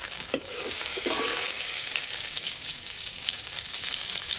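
Small prawns sizzling as they fry in hot mustard oil in a metal kadai, a steady crackling hiss. A couple of short knocks come about half a second and just over a second in.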